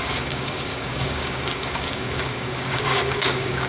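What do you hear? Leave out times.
Dental floss being pulled through a hole in a paper pamphlet while sewing a three-hole pamphlet stitch: faint paper rustling and handling with a few light ticks.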